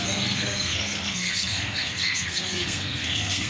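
Many caged small birds, budgerigars among them, chirping together in a continuous mass of overlapping short calls.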